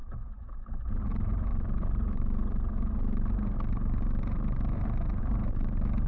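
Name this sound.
quad engine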